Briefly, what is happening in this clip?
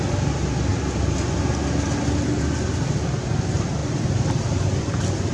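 Steady low rumble and hum of motor traffic over a constant noisy background.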